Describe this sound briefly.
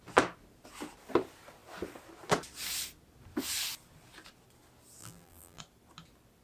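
Handling a large leather hide and paper pattern on a cutting mat: sharp taps and knocks, with two swishes as the hide is slid and smoothed across the mat.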